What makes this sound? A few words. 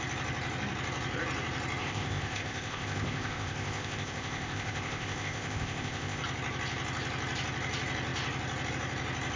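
engine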